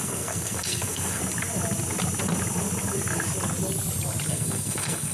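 HHO electrolysis cell running at full output, gas bubbling and hissing through the cell and hoses over a steady low hum, with many small crackling ticks.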